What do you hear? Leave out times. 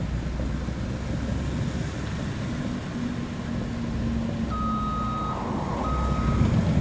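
Caterpillar D5 crawler dozer's diesel engine running.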